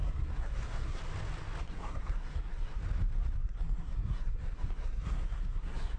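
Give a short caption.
Vintage tractor engines running steadily while pulling ploughs, with wind buffeting the microphone.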